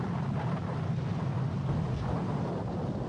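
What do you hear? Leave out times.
Steady wind noise buffeting the microphone, with the rush of rough, breaking sea.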